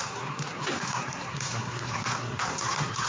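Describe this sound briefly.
Small scattered clicks and taps over a low steady hum, typical of a hamster scrabbling and stepping on a wooden floor as it reaches up for grapes.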